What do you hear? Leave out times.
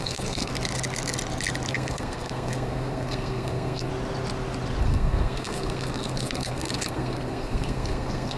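Scattered small clicks and ticks of steel fishing pliers working a deeply swallowed hook out of a pike's mouth.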